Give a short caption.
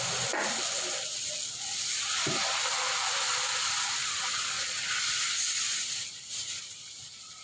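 Dosa batter sizzling on a hot tawa as it is poured and spread with a ladle.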